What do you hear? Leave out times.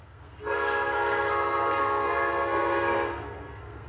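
Horn of an Amtrak passenger train's GE P42DC diesel locomotives, sounding a string of long blasts that ends long, long, short, long for a grade crossing, over the low drone of the diesel engines.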